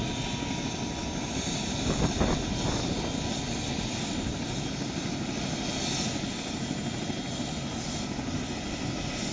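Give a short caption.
Helicopter running steadily on the pad before lift-off: its engine and turning main rotor make a continuous noise.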